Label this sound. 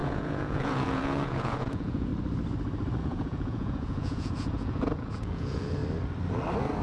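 motorcycle engine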